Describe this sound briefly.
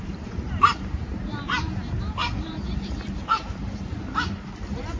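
A small dog yapping.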